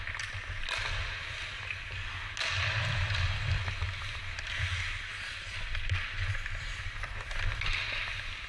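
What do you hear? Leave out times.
Ice hockey play: skate blades carving and scraping the ice in repeated swelling hisses, with many sharp clacks of sticks and puck throughout, over a low rumble.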